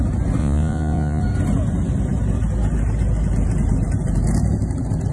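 Supercharged V8 of a late-1960s Chevrolet Corvette convertible running with a deep, steady rumble as the car drives past.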